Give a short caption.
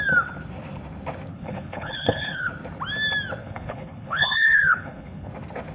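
Young kittens meowing over and over in high, thin calls that rise and fall in pitch.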